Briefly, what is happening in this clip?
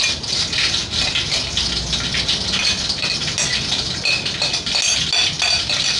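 Metal spoon scraping across a ceramic plate and clinking against it in quick, irregular strokes.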